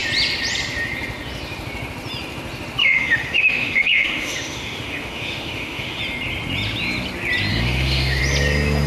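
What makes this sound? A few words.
bird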